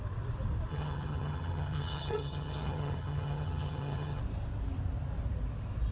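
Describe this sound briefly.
Motor tricycle taxi in motion, heard from the passenger seat: a steady low engine and road rumble.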